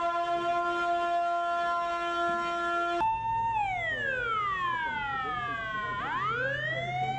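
An alarm siren sounds a steady, unwavering tone. About three seconds in it gives way to a fire engine's wailing siren, which slowly falls and then rises again over the engine's low running.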